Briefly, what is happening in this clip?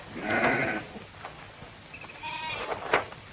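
Sheep bleating in a flock.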